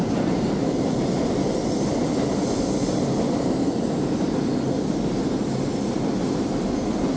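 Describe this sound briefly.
New York City Subway express train running through the station on the center track without stopping: a loud, steady rumble of wheels on rail.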